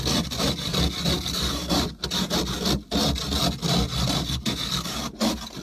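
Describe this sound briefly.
Snow brush sweeping snow off the car, heard from inside the cabin.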